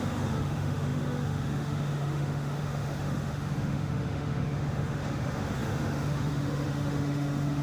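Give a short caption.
Large Hitachi mining excavator's diesel engine running steadily under load while it digs and swings, a constant low engine drone with no pauses.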